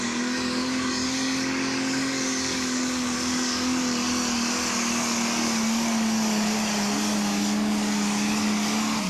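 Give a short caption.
New Holland pulling tractor's diesel engine under full throttle on a pull, belching black smoke.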